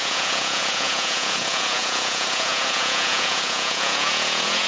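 Saito FG-20 single-cylinder four-stroke gasoline model-aircraft engine swinging a 16x6 propeller, idling steadily at low speed. Near the end it is throttled up, its pitch rising to a higher steady speed.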